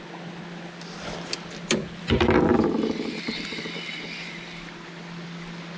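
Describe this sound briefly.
Small outboard motor running with a steady low hum.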